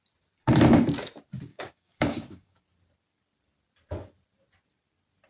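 Empty clear plastic storage boxes knocking and clattering on a wooden parquet floor as cats shove and tip them. There is a loud clatter about half a second in, a few more knocks over the next two seconds, and one single knock a couple of seconds later.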